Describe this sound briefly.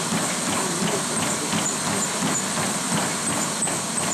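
Star Trac treadmill in use by a runner: a fast, even rhythm of footfalls on the moving belt over the steady whir of the machine.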